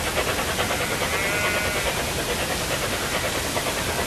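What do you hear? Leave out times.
Narrow-gauge steam locomotive working hard uphill.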